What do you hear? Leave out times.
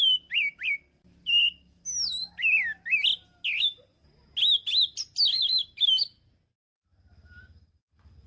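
Orange-headed thrush (anis merah) singing.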